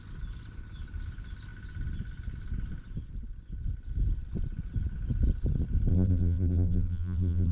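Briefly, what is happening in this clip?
Wind buffeting the microphone in uneven gusts, with faint chirping and a thin steady high tone underneath.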